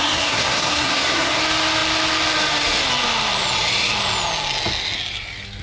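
Cordless drill with a step bit drilling into the plastic center console: the motor whines up to speed, holds steady, slows about three seconds in, gives a short second burst around four seconds, and stops about five seconds in.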